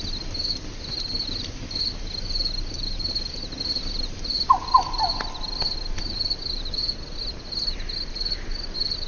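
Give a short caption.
Night-time insect chorus: a cricket chirping steadily in a rapid, high-pitched pulse.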